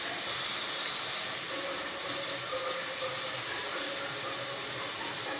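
Sliced onions and whole spices sizzling steadily in hot ghee and coconut oil in an aluminium pressure cooker, with chopped coriander and mint leaves just dropped in. An even hiss that holds at one level throughout.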